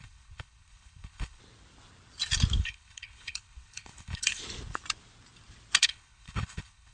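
A steel foot-hold trap and its chain being handled over dry grass: a few scattered metallic clinks and rustles, the loudest with a dull thud about two and a half seconds in, more near four and a half and six seconds in.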